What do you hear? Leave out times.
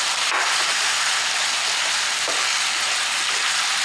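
Tofu cubes in sambal sauce sizzling steadily in a frying pan while being stirred with a spatula. A few short scrapes and taps of the spatula against the pan come through the sizzle.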